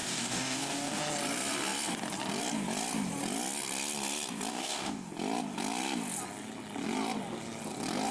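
Off-road buggy engine revving hard as it works up a mud bank, the pitch swinging up and down again and again, with quick throttle blips about halfway through.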